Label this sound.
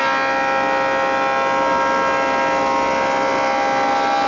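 thicknesser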